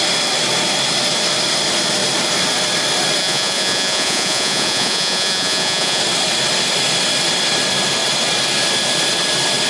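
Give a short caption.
Mitsubishi F-2's single F110-IHI-129 afterburning turbofan running steadily on the ground during an engine run-up: a constant jet roar with a steady high-pitched turbine whine over it.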